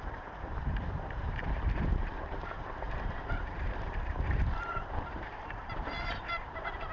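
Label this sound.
wind noise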